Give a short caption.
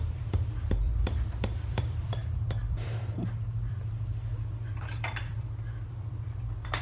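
Tok Sen massage.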